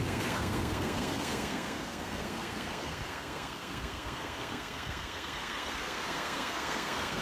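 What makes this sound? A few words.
ocean waves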